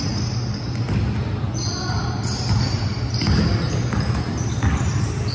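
Basketball bouncing on a hardwood gym floor during play, a few irregular thuds echoing in the large hall, with players' voices in the background.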